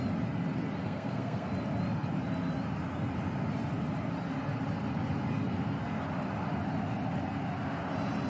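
A steady, even background noise with no speech, strongest in the low and middle range and unchanging in level.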